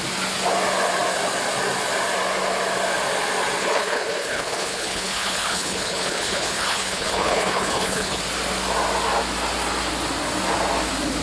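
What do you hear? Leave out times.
Pressure washer running with a steady hum while its water jet hisses against a mud-caked car's bodywork.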